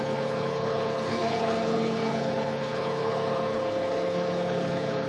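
Hockey goal horn sounding one long steady blast, a chord of several held tones, signalling a goal.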